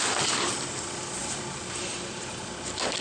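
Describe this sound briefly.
Handheld camera being handled and fired: a few sharp clicks and short rustles at uneven intervals.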